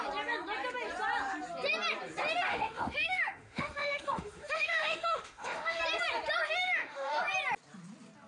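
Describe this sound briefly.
Excited children's voices, several talking and shouting over one another, the words not clear.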